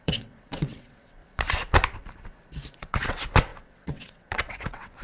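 Plastic highlighter marker pens being slid one by one into a clear plastic pouch: irregular bursts of rustling from the soft plastic, with sharp clicks of the pen casings knocking together.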